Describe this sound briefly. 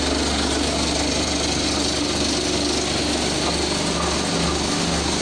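Motor-driven feed-processing machinery running steadily, a grinder crushing eggshells and a mixer stirring powdered feed, with a constant low hum.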